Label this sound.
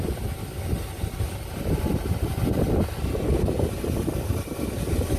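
machining center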